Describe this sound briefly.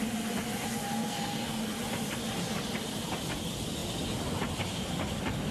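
Narrow-gauge steam train passing on the Ffestiniog Railway.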